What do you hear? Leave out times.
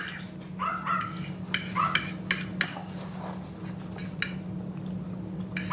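A dog giving short high whines or yips, several in a row, over light clinks of forks on plates and a steady low hum.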